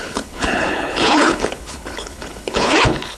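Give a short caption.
Zipper on a soft Cordura pistol carry case being pulled open, rasping in several short runs, with the nylon fabric rustling as it is handled.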